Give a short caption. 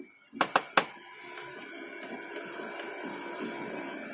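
CR-10 3D printer at work.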